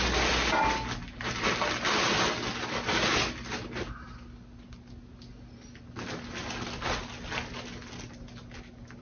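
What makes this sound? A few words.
plastic bag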